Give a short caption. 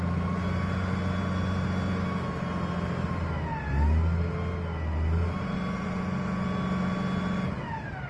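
Diesel engine of a 2014 Lonking 7-ton forklift running under throttle as the machine drives and manoeuvres. The engine speed holds high for stretches.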